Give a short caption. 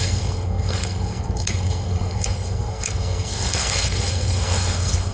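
Sweet potato vines and leaves rustling as they are handled and pulled apart, with several sharp snaps or clicks scattered through it. A steady low hum runs underneath.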